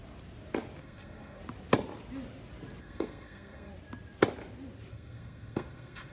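Tennis rally on an outdoor hard court: rackets striking the ball with a sharp pop about every one and a quarter seconds, every other hit louder than the one before it as the ball goes back and forth between the two players. Fainter ball bounces on the court fall between the hits.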